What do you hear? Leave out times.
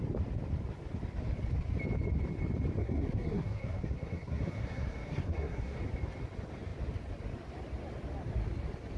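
Wind buffeting the camera microphone outdoors on a breezy beach, a continuous low rumbling noise that swells and eases.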